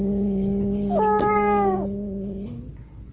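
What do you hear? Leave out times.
Domestic cats in a territorial standoff.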